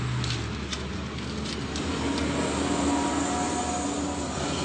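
Small metal clicks and taps as the parts of an Isuzu Panther starter motor's end housing are handled and fitted together, several in the first couple of seconds, over a steady background rumble.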